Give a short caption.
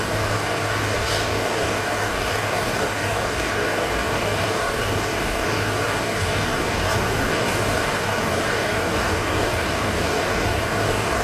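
Steady low hum with a faint hiss of room noise, unchanging throughout, with no distinct events.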